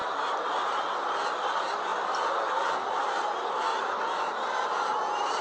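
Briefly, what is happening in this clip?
A large flock of caged laying hens clucking and calling all at once: a steady mass of many overlapping calls with no break.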